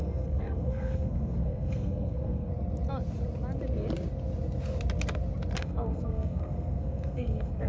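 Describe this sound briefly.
Steady low rumble of a moving train heard from inside the carriage, with a constant hum over it and a few faint clicks.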